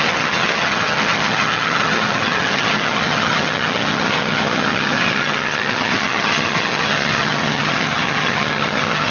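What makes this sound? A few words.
freight train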